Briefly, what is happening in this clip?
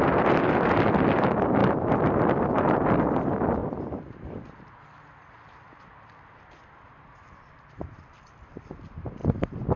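Wind blowing across a camera microphone.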